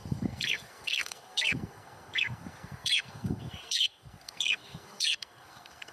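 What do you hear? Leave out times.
Budgerigars chirping outdoors.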